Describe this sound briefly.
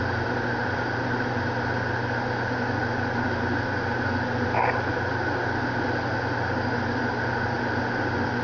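Cockpit drone of a Beechcraft King Air's twin PT6A turboprop engines and propellers in flight.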